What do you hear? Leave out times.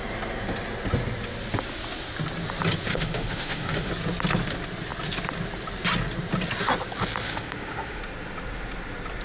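Steady rumble of a car's engine running, heard from inside the cabin.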